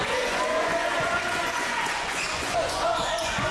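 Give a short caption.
Basketball dribbled on a hardwood court, the bounces echoing in a large gym, over continual voices of players and spectators.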